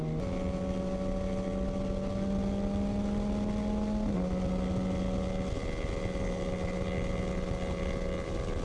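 Motorcycle engine running at road speed under heavy wind rush on the microphone. Its pitch climbs slowly for a few seconds, drops suddenly about four seconds in, then holds steady.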